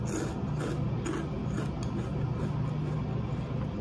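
Crisp puffed shrimp crackers being bitten and chewed with the mouth, a few short crunches about twice a second in the first two seconds, over a steady low hum.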